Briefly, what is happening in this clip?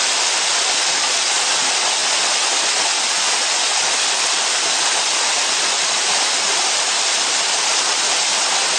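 Water from a small waterfall splashing steadily over rocks, a constant loud rushing hiss.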